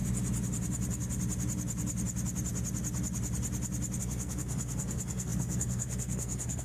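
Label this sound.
gyrocopter engine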